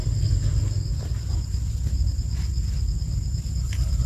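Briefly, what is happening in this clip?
Insects trilling steadily at two high pitches over a low rumble, with scattered soft snaps and rustles as squash shoots are picked and gathered.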